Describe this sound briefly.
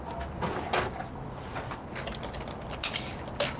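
A tape measure being handled and its blade pulled out.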